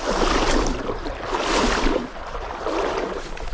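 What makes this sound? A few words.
wading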